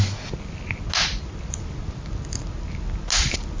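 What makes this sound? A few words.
tearing, glue tube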